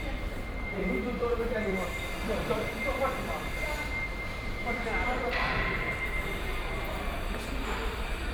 power station of art, Shanghai - soundwalk
Walking in the museum's top floor, Sleeping man snoring, Then go into the coffee shop cracking into the interior, Binaural recording, Zoom H6+ Soundman OKM II (Power Station of Art 20131202-4)